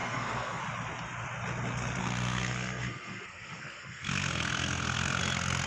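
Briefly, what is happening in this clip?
Engine of a moving road vehicle running steadily, heard from on board, with wind and road noise.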